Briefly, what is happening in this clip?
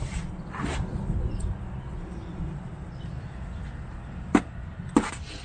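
Handling noises from someone working in a car's footwell.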